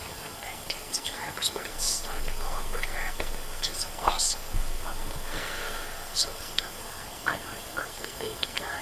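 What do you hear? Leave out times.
A person talking in a whisper, breathy syllables with sharp hissing s-sounds.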